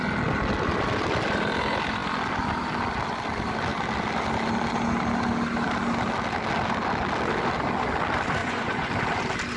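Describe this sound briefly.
800cc automatic ATV engine running steadily while riding on a road.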